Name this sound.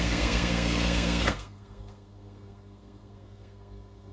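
sewing machine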